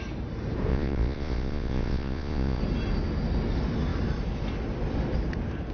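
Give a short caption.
Double-stack intermodal container cars rolling past on steel wheels, a steady, loud rumble of wheels on rail, with thin wheel squeal rising at times.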